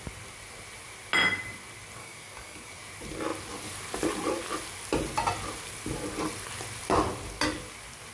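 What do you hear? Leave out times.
Onions sizzling in hot oil in an aluminium karahi while a metal ladle stirs and scrapes.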